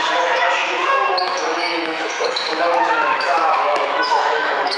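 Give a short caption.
A basketball bouncing on a sports-hall floor during play, under a steady mix of indistinct shouting voices, all echoing in a large hall.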